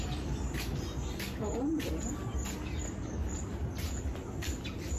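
Outdoor ambience of high, short insect chirps repeating about two to three times a second over a low rumble. A brief low call stands out about two seconds in.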